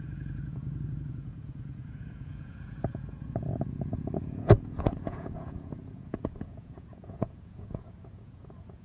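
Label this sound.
motorcycle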